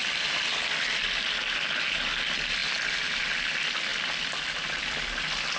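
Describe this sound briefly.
Oil sizzling hard around two butterflied bangus (milkfish) pan-frying in a nonstick pan, with a couple of clicks of metal tongs against the pan as the fish are turned.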